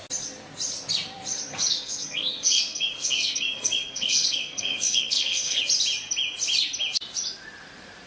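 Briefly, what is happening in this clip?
House sparrows chirping, a steady stream of short high cheeps repeated over and over.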